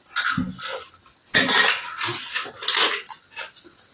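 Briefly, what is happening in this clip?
A spoon scraping and clinking on a metal plate of rice, with chewing and the crunch of crisp papad.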